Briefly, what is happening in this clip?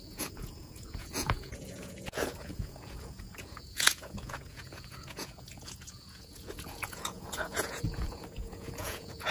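Close-up eating sounds of a person eating oily mutton curry and rice with the hand: wet chewing and lip smacks, squelching as the fingers mix the rice into the curry, and scattered sharp clicks.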